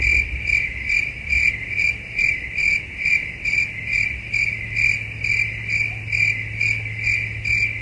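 Cricket chirping in a steady, even rhythm, a little over two pulses a second, over a faint low hum. It starts abruptly.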